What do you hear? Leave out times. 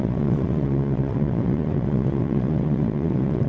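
Steady cabin noise inside a Boeing 737-800 on descent with its flaps extended: airflow over the wing and the CFM56-7B engines making an even, low rushing hum.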